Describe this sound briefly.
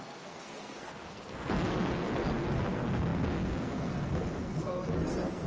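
Rain and hail falling on a canopy roof as a steady hiss.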